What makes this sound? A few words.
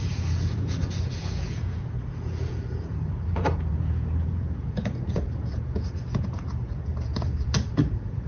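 rag wiping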